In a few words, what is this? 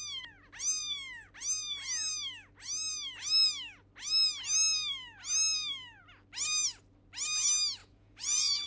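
kitten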